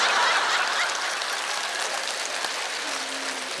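Theatre audience laughing and applauding after a punchline, the applause loudest at the start and slowly dying away.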